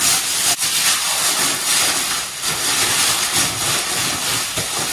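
A plastic shopping bag crinkling and rustling as it is handled and adjusted over wet hair, an uneven, faint crackle that comes and goes.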